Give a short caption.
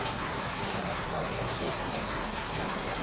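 Water trickling and splashing steadily through a swimming pool's grated overflow gutter.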